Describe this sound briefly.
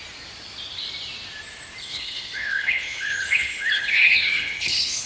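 Wild birds singing.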